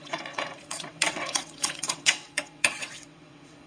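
A spoon stirring corn kernels and butter in a stainless steel saucepan, with a quick run of clinks and scrapes against the pan's side; the stirring stops a little after three seconds in.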